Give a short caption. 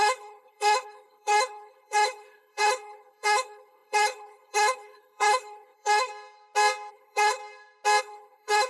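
Car alarm going off.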